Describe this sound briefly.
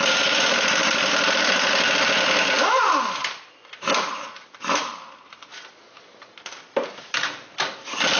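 Impact wrench hammering loose the rear differential's bearing cap bolts. There is one long burst of rapid hammering and, later, a shorter one, each ending in a falling whine as the motor spins down. Brief blips of the tool sound in between.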